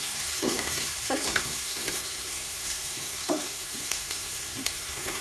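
Crushed garlic frying in hot oil with a steady sizzle, stirred with a wooden spatula that scrapes against the pan now and then. The garlic is being fried only slightly, in a tempering of cumin, fenugreek and urad dal.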